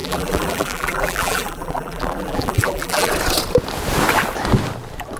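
Lake water splashing and trickling around a landing net held at the side of a boat, with a large rainbow trout in the net. A few small knocks and clicks.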